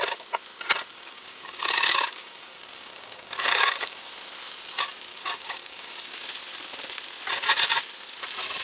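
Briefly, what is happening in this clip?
Green-tea batter sizzling softly in a square ridged nonstick pan, with a spatula scraping under it and rolling it over in a few short strokes, and a few light taps of the spatula on the pan.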